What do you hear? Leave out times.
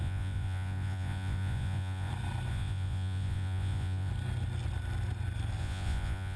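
Snowmobile engine running under way through deep snow.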